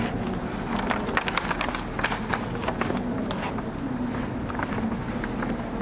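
Stiff paper chart crackling and rustling as it is pressed flat and fixed against a chalkboard, many short crisp crackles over a steady background noise.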